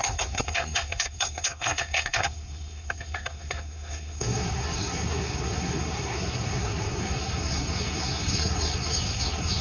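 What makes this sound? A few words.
lock paddle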